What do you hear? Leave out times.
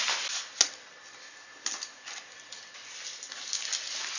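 Bedding fabric rustling and swishing as a duvet.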